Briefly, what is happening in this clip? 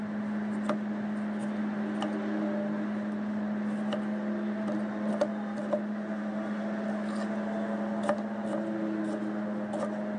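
Chef's knife cutting beetroot on a thick wooden chopping block: irregular sharp knocks of the blade hitting the wood, over a steady low hum.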